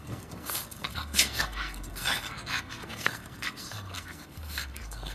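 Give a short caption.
An excited pug panting and snuffling close up, in quick short breaths.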